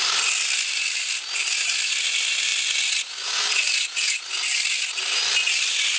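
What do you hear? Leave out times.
Small electric angle grinder cutting into the cast-iron edge of a 3.4 pushrod V6 engine block.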